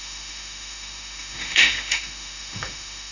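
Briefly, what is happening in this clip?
Banana-and-egg batter fritters deep-frying in a pot of oil: a faint steady sizzle, broken by irregular sharp pops and taps as bamboo chopsticks turn and lift the fritters against the wire draining rack and pot.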